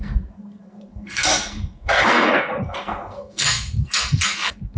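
Hammer blows on a cold chisel cutting through an old steel ring laid on a bench-vise anvil: about five sharp metal strikes, irregularly spaced, the loudest about two seconds in.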